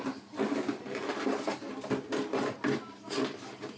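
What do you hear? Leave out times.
A plastic milk bottle being chewed, pawed and pushed about by a small dog.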